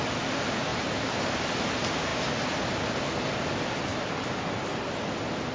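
Loud, steady roar of storm wind and heavy surf, with no sudden strikes or breaks.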